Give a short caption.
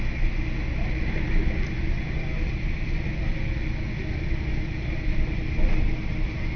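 Mercedes-Benz O 405 N city bus's rear-mounted six-cylinder diesel engine idling steadily while the bus stands at a stop, with a steady whine over the low rumble.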